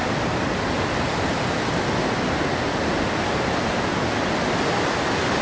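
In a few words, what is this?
ocean waves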